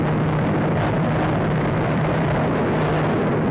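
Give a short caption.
Electric motor and propeller of a 1.1 m Parkzone Spitfire model, heard from its onboard cockpit camera.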